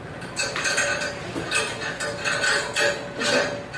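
Metal chain of a grooming-table restraint loop clinking and rattling as it is handled, a string of small irregular clicks.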